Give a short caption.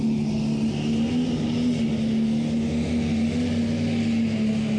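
A Prostock pulling tractor's turbocharged diesel engine working hard under load down the track.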